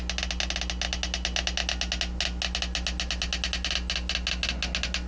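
Silicone sealant being squeezed from a caulk gun: a faint, rapid run of small clicks and crackles, about ten a second.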